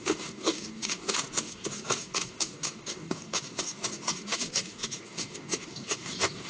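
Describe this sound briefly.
Small hand hoe chopping and scraping into hard, dry earth, with clods of soil dropping and rattling onto the ground.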